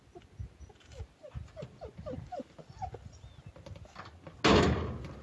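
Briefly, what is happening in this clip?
A dog barking in short, falling yelps several times in quick succession.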